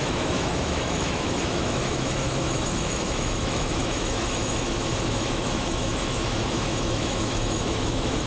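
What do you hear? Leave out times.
Loud, steady machinery noise of a ship's engine room with its diesel engines running: a dense, unbroken drone with a few thin steady high whines on top.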